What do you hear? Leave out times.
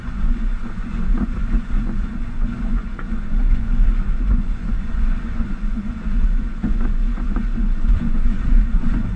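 Steady wind noise on the microphone over the rush of water along the hulls of a Stiletto 27 catamaran sailing at about 9 to 11 knots.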